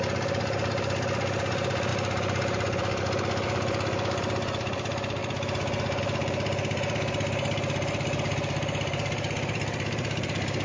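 A fishing boat's engine running at a steady speed, an even, unchanging drone.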